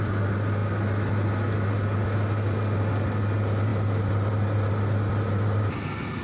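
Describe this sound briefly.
Diesel engines of road-paving machinery, an asphalt paver fed by a tipping dump truck, running with a steady hum.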